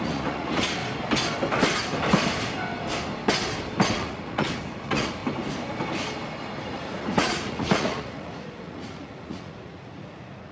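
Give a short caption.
Freight train's container flatcars rolling past close by, their wheels clacking over rail joints in uneven clusters over a steady rumble.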